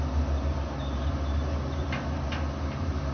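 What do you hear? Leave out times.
Heavy machinery engine running steadily, a continuous low drone.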